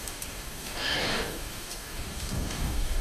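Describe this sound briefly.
Computer mouse clicks.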